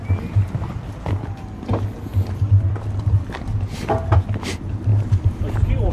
gotha, kjz big palais, besuch vom eismann im big palais - besuch vom eismann
der eismann kommt zum big palais. stimmen, eismann, eismannbimmel, kunden.